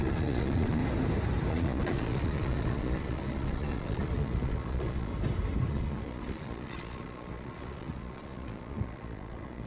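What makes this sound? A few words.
subway train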